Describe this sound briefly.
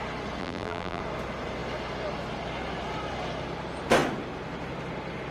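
Truck-mounted crane's engine running steadily as it hoists a wrecked truck cab, with voices talking in the background.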